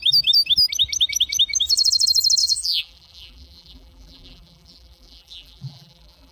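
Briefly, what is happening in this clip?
Goldfinch × canary hybrid (a goldfinch mule) singing.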